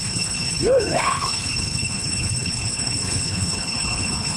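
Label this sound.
monkey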